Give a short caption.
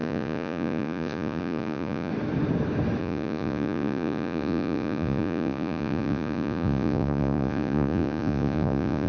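Steady drone of jet airliners and their equipment on an airport apron: a constant hum over a rushing background, with no break.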